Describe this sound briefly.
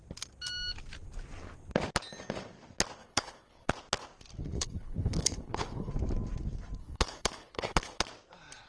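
Semi-automatic pistol fired in quick pairs and short strings at close targets, several strings in turn with pauses between them.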